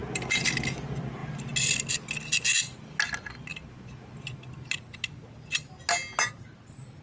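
Small metal parts and a steel ruler being picked up and handled: an irregular series of light clicks, clinks and short scrapes.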